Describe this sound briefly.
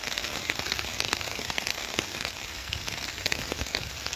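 Steady rain falling on a wet path: a dense, even hiss made of countless small drop hits.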